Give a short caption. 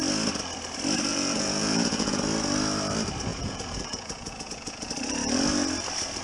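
Two-stroke engine of a Husqvarna TE250 enduro motorcycle being ridden off-road.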